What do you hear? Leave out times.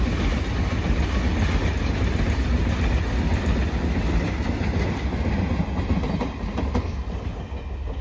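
Indian Railways goods train of open-top freight wagons passing close at speed: a steady rumble with the clatter of steel wheels over the rail joints.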